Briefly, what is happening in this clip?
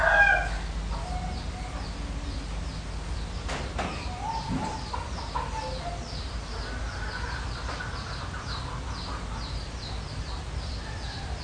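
Chickens calling.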